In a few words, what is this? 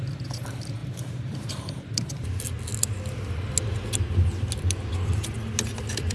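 hand tools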